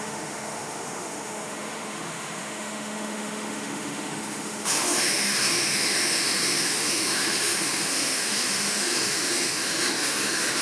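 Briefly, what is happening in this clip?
A round-stick machine for broom and shovel handles is running.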